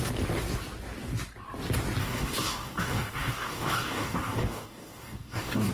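Jack Russell terrier rolling and squirming on a duvet: irregular rustling of the bedding mixed with the dog's own short snuffly whines and grunts, loudest about two and a half seconds in.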